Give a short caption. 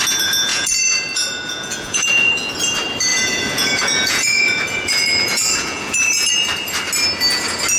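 Rows of small hanging temple bells rung by hand one after another, each strike ringing on at its own pitch so the tones overlap in a continuous jangle.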